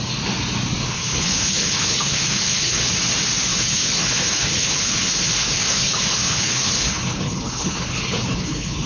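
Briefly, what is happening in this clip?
Automatic coil roofing nail making machine running at speed: a steady dense mechanical hum under a loud hiss.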